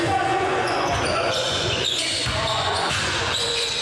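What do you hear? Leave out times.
Live gym sound of a basketball game: a ball bouncing, sneakers squeaking on the hardwood, and players' voices echoing in a large hall, broken by a few abrupt cuts.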